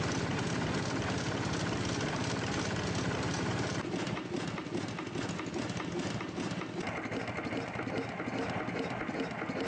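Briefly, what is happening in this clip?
Old Japanese single-cylinder stationary farm engines (hatsudōki) of the late 1930s to early 1940s running, with a steady rhythmic beat of firing strokes and valve-gear clatter.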